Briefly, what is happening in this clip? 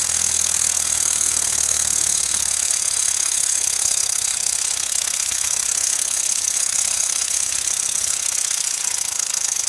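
Small oscillating-cylinder (wobbler) model steam engine running flat out on compressed air: a fast, steady chatter of exhaust puffs over a loud hiss of escaping air.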